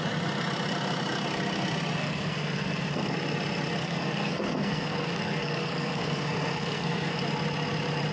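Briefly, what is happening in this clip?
JCB 1700B backhoe loader's engine idling steadily.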